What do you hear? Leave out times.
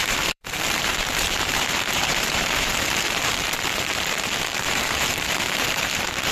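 Steady monsoon rain falling on surfaces, a dense even patter.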